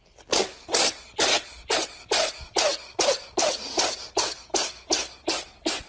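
About fifteen short, breathy hisses in an even rhythm, a little over two a second, like rapid huffing breaths.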